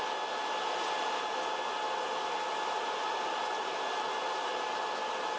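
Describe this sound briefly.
Paint booth ventilation fans running: a steady hiss of moving air with a constant whine in it, unchanged throughout.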